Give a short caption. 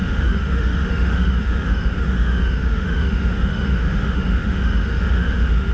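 Tanarg air trike's engine and pusher propeller droning steadily at cruise power, with no change in pitch. A strong low wind rumble on the wing-mounted microphone runs underneath.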